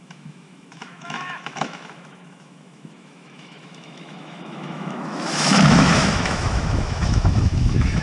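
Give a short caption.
A felled beech tree going over.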